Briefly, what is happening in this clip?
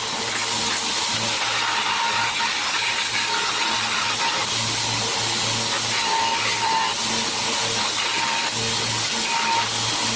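Belt grinder running with a steady hiss as a small welded steel part is held against the abrasive belt and ground.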